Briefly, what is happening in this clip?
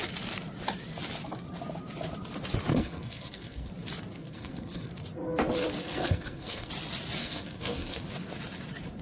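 Cardboard box and plastic wrapping handled during the unboxing of a food chopper: scattered rustling and crinkling with irregular taps and knocks.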